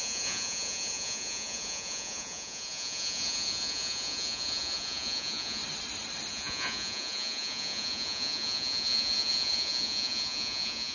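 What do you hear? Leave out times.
Metal lathe turning a diesel engine cylinder liner, the cutting tool shearing off metal chips with a steady hiss and a high-pitched ring.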